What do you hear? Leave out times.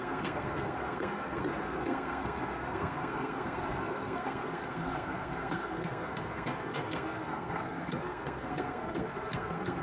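A machine running with a steady noise, with many sharp, irregularly spaced clicks and knocks over it.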